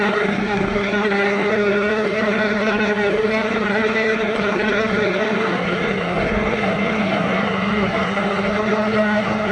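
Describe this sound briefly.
DJI Phantom quadcopter's electric motors and propellers whining steadily, recorded by the GoPro mounted on the drone.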